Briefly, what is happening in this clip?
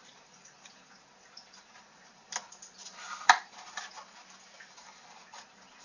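Hands handling cardstock pieces and a liquid glue bottle on a craft mat: soft rustles with scattered light taps and clicks.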